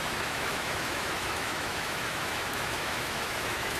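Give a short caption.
Heavy rain pouring down onto a paved parking lot and parked cars, a steady, even hiss.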